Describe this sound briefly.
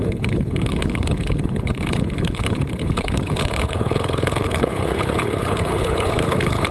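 2004 Honda CRF450R's single-cylinder four-stroke engine running under the rider, heard from a helmet camera.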